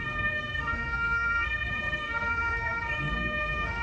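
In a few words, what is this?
siren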